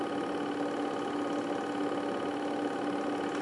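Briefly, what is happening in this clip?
Film projector running: a steady mechanical whir with a constant hum that does not change.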